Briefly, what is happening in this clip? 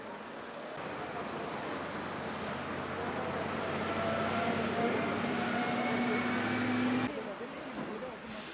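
Motorcycle engine running loudly.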